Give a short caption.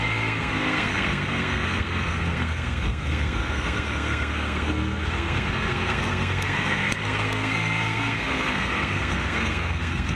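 Open-wheel race car's engine heard onboard at racing speed, its pitch climbing on the straights and easing off into the turns over and over, lap after lap.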